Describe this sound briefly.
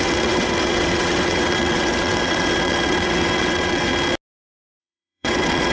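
Steady, loud cabin noise of a UH-60 Black Hawk helicopter in flight.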